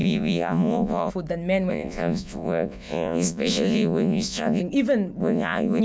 Radio Wezhira, Masvingo, Zimbabwe - Radio Wezhira sistaz...
Here, they talk about their experiences as women journalists in and for their local community and how they generally see the situation of women in their society…
The entire recordings are archived at:
23 October 2012